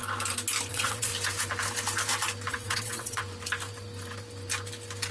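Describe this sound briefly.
Handling noise of a recessed light fixture being wired by hand: rustling of the electrical cable and small plastic and metal clicks from the fixture's junction box, with several louder bursts of handling.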